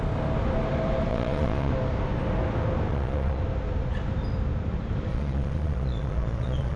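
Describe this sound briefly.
CFMoto NK 250 single-cylinder motorcycle running steadily while being ridden, with loud, even road and wind noise.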